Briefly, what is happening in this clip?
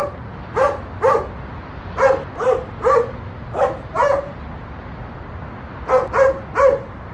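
Rottweiler barking in short clusters of two to four sharp barks, with pauses between clusters.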